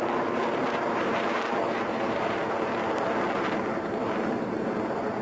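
A formation of F/A-18 Hornet jets passing overhead: steady, loud jet engine noise, its higher hiss easing a little about two-thirds of the way through.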